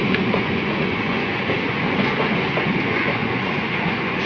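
An EMU local train's coaches passing close by at speed: a steady noise of wheels running on the rails, with faint clicks here and there.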